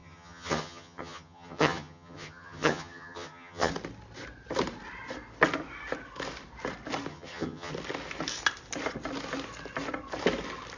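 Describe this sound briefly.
Hands squeezing and kneading slime.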